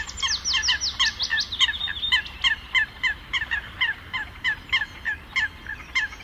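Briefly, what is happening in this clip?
Birds singing in a forest.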